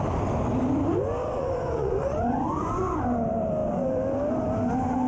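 FPV quadcopter's motors and propellers whining. The pitch rises and falls several times as the throttle changes, over a steady low rushing noise.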